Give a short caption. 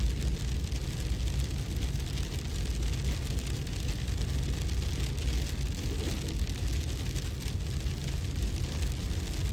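Steady, unbroken storm noise: a deep wind rumble under a fine, even patter of hail.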